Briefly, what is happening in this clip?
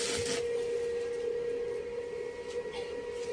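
Stick welding arc crackling and sizzling as a straight bead is run on thin 1.5 mm steel at about 90 amps from a Daiden inverter welder.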